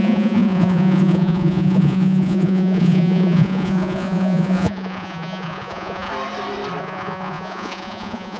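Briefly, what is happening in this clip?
Škoda Felicia rally car's four-cylinder engine at high revs, rising and dropping again and again through gear changes and lifts off the throttle as the car is driven hard.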